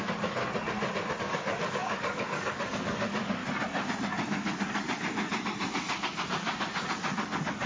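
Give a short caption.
Model railway trains running on the track.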